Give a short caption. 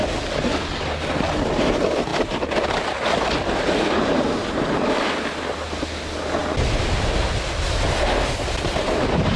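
Wind buffeting the microphone and the rush of a snowboard sliding and scraping over packed snow while riding downhill, a continuous hiss over a gusting low rumble.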